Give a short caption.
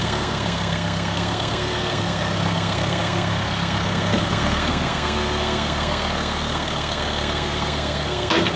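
JCB 1CXT compact backhoe loader's diesel engine running steadily, its note shifting now and then as the backhoe hydraulics are worked. Four sharp clunks come as the backhoe arm is raised and folded.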